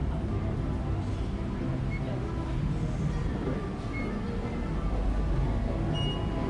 Béziers, France - restaurant la comédie - Beziers
Ambiance outside of the bar "La comédie", Beziers. Recorded by a zoom H4n.
Field recording.